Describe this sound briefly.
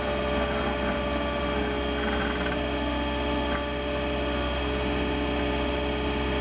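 2006 John Deere 320 skid steer loader's engine running steadily under the operator's seat, a low rumble with a steady whine on top, as the machine works a snow pusher blade.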